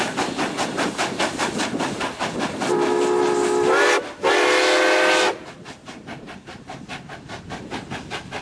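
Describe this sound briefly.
Nickel Plate Road 765, a 2-8-4 Berkshire steam locomotive, passing at speed with its exhaust beating in a fast, steady rhythm.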